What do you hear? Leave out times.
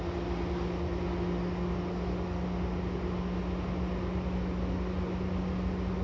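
Seibu 2000 series electric train heard from inside the car above the line breaker, accelerating.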